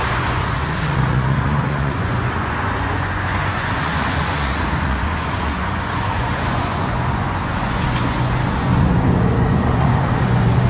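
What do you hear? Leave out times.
Outdoor road traffic.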